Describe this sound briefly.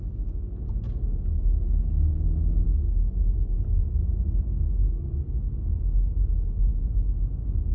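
Car driving on narrow country roads, heard from inside the cabin: a steady low rumble of tyres and engine with scattered small clicks.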